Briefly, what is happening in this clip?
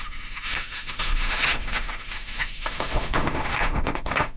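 A sheet of paper being folded by hand: irregular rustling and sliding of the paper, with crisp creasing strokes and small clicks as the folds are pressed flat.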